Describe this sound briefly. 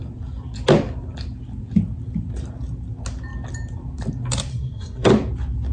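Close-up chewing and crunching of a hard-shell taco.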